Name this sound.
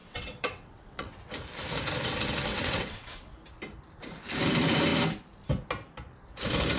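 drill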